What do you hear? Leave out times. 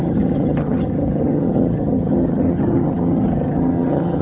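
Honda CRF150R dirt bike's four-stroke single-cylinder engine being ridden, its revs rising and falling over and over, with occasional knocks and rattles from the bike.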